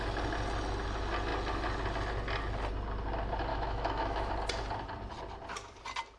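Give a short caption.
Belt-driven benchtop drill press running steadily while a 9/64-inch twist bit drills through thin sheet metal held by hand. Bursts of cutting noise come and go as the bit bites through each hole.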